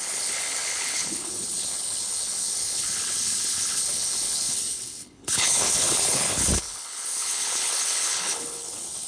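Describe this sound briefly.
CNC plasma cutter torch, run from a Hypertherm 45 plasma power source, cutting holes in thin mild steel plate: a steady hiss of the plasma arc and air.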